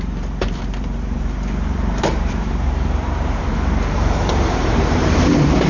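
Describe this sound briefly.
Plastic door-panel retaining clips snapping loose as a trim tool pries the panel off a Chevrolet Malibu door.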